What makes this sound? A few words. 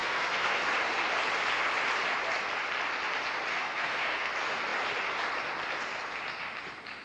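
applause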